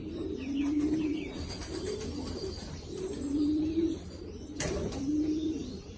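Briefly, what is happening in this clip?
Domestic pigeons cooing in a loft.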